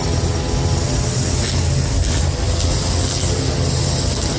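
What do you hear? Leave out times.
A nearby engine running steadily with a low idling hum. A few short sharp clicks sound over it, as a kayak seat's strap buckles are worked.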